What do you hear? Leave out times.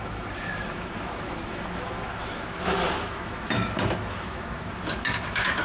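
Heavy enamelled pot lid lifted off its pot and set down on a glass-ceramic hob.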